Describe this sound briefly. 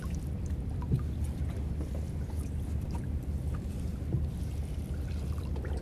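Wet nylon gillnet being hauled by hand into a small boat: water trickling and dripping off the mesh, with a few small knocks over a steady low rumble.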